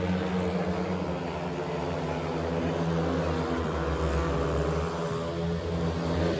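Several speedway motorcycles' 500 cc single-cylinder methanol engines racing round the track together, a loud, continuous engine note whose pitch rises and falls as the riders take the bend.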